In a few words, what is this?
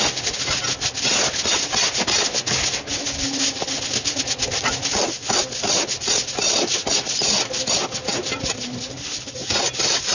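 scraping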